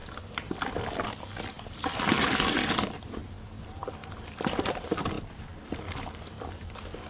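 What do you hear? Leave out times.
Soap-soaked car sponges squeezed by hand: a continuous fine crackling and squishing of foam, with three longer, louder wet squeezes.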